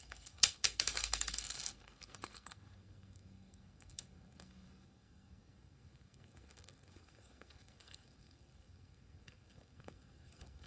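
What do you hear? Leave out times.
Hands handling hard plastic slime containers.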